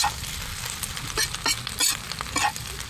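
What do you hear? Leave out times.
Metal spatula scraping and clacking against a large flat tawa as rice with mutton liver masala is stir-fried, with a steady sizzle underneath.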